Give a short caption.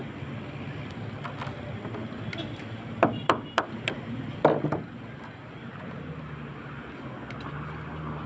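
Sharp knocks of hand work on the rooftop edge.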